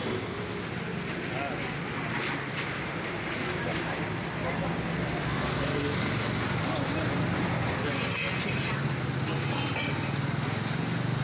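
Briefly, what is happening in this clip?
Roadside street ambience: a steady traffic hum with indistinct background voices and a few brief clicks.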